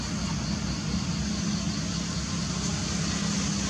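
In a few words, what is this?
mechanical rumble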